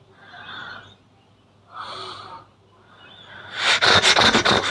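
Angry domestic cat hissing: a few faint, breathy hisses about a second apart, then about four seconds in a loud run of sharp, spitting hisses.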